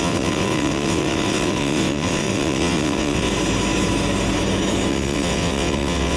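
The twin TF34 turbofan engines of an A-10 Thunderbolt II running steadily on the ground: a constant whine over a rushing jet noise. It starts suddenly a moment in, and a deeper rumble joins about halfway through.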